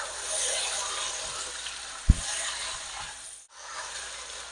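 Beef and chicken pieces frying in hot oil in a pot, a steady sizzling hiss that slowly fades, with one sharp low thump about two seconds in.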